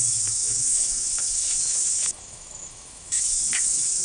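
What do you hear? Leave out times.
A steady, high-pitched insect chorus, crickets or cicadas, with a faint low rumble beneath.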